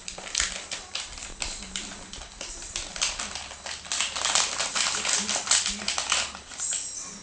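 Plastic gummy-candy packet crinkling and crackling as it is handled and opened: a dense run of rapid crackles that dies away about six and a half seconds in.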